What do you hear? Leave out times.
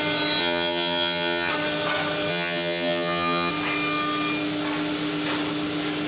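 A 5-axis CNC router's spindle runs with a steady whine while its cutter mills a wooden stair-handrail piece.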